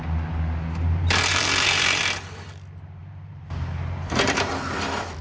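Cordless impact driver hammering as it loosens bolts on a car's radiator support, in two bursts of about a second each: the first about one and a half seconds in, the second about four seconds in. A steady low hum runs underneath.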